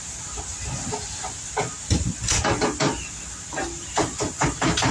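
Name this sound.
spatula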